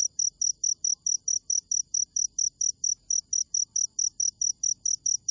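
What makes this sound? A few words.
cricket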